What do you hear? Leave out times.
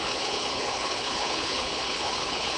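Front-loading washing machine mid-wash.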